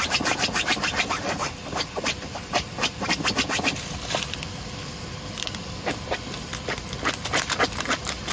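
Instant jjajang (black-bean) noodles boiling in a shallow pan of water and sauce, with a fast, steady crackle of popping bubbles as the liquid is boiled down.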